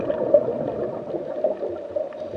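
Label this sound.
child laughter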